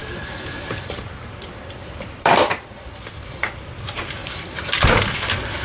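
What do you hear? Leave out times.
Workbench handling noise while a Stihl 026 chainsaw's handle screw is taken out.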